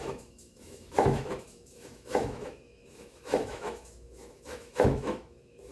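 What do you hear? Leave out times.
Kitchen knife chopping onion on a plastic cutting board.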